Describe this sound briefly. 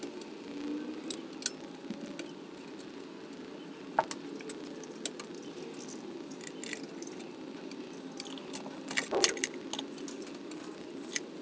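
Light metallic clicks and clinks of a throttle cable and small parts being worked onto a small Briggs & Stratton engine.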